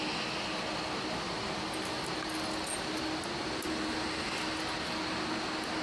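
Steady mechanical hum with a constant low tone over a wash of noise, unchanging throughout, with a few faint small clicks.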